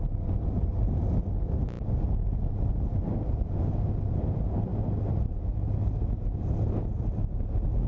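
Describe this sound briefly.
Wind rushing over the microphone on a moving motorcycle, over the steady running of a 2006 Yamaha FJR1300's inline-four engine.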